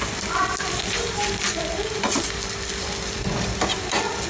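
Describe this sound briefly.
Oil sizzling on a hot tawa under an aloo paratha, with many light clicks and scrapes of a metal spatula spreading the oil and pressing on the pan.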